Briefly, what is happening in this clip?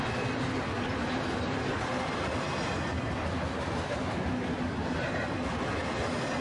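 Double-stack intermodal container train rolling steadily past, a continuous rumble of steel wheels on the rails.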